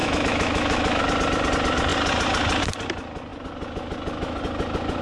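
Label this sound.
dirt bike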